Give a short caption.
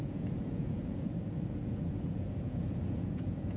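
Airliner cabin noise in flight: a steady low rumble of the engines and airflow past the fuselage, with a faint steady hum above it.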